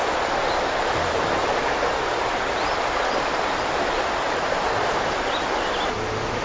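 The River Teith rushing steadily over rapids, an even, unbroken roar of water.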